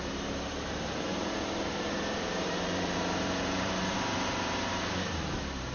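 Exhaust of a Subaru Impreza Sport 2.0i's 2.0-litre flat-four boxer engine, heard from behind the car, revved with no load: the pitch climbs over about two seconds, holds, then drops back toward idle about five and a half seconds in.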